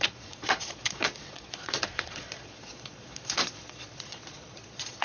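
Glossy Panini Prizm trading cards being flipped through by hand, one card slid off the stack at a time, giving faint irregular clicks and scrapes, a few sharper snaps among them.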